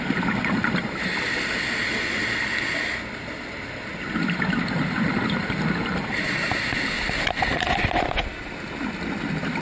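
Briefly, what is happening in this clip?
Scuba diver breathing through a regulator underwater.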